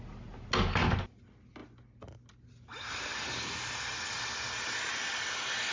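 Two loud knocks about half a second in, then, after a short quiet spell, a Dyson Airwrap hair styler starts blowing about two and a half seconds in: a steady, even rush of air.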